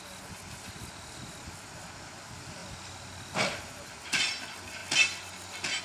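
Footsteps crunching on loose gravel track ballast, starting about halfway through and coming roughly every two-thirds of a second, over a faint low steady hum.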